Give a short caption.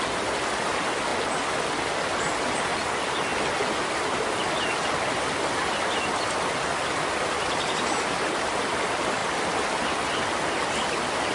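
A steady, even rushing noise like flowing water, with faint short high chirps here and there. It runs unchanged across the cuts in the picture.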